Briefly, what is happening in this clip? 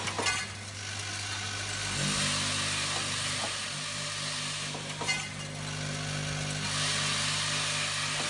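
Automatic screw-packing machine running: its vibratory bowl feeders hum steadily while the screws in them rattle.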